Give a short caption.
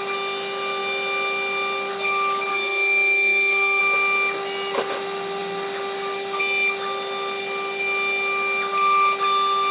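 CNC router spindle whining steadily as the bit cuts a solid-surface sheet, getting louder in several stretches as the cut load changes.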